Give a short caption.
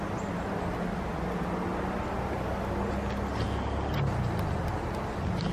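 Steady low rumble of distant motor traffic, its pitch drifting slowly, with a few faint crackles from a small burning nest of dry grass and twigs.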